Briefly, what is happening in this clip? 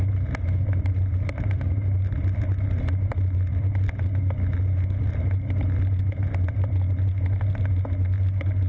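Steady, loud low rumble of a bicycle rolling along a wet street, picked up through a seat-post-mounted GoPro Hero 2: tyre and road vibration carried up the frame, with small scattered clicks from bumps.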